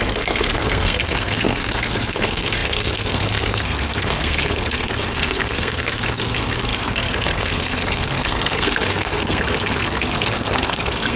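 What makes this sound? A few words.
trickling water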